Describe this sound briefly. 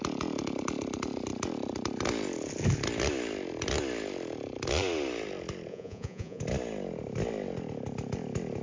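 Petrol chainsaws cutting wood, engine revs rising and falling under load, with scattered knocks and cracks.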